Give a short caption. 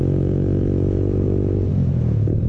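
Yamaha MT-15's 155 cc single-cylinder engine running through an aftermarket Akrapovic exhaust, heard from the rider's seat on the move.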